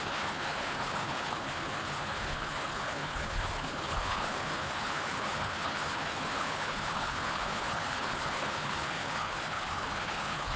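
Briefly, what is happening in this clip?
Steady rushing of a fast, rocky river running over stones.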